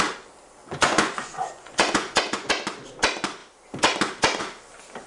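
Pneumatic staple gun firing staples through upholstery webbing into a wooden chair seat frame. More than a dozen sharp shots come in quick clusters of two to four, with short pauses between them, as each strap of webbing is fastened down.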